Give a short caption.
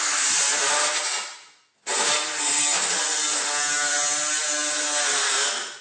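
Power cutting tool cutting through the sheet steel of a car's radiator support. A few short blips come first.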